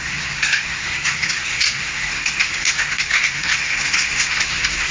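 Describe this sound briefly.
Heavy rain falling steadily: an even hiss scattered with many sharp ticks of drops striking nearby surfaces.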